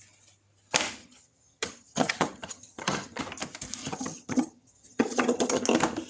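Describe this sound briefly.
Scattered clicks and knocks of plastic engine covers being handled and pried loose on a Briggs & Stratton mower engine.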